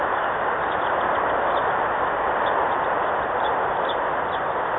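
Steady, even outdoor background hiss with a few faint, short high chirps scattered through it.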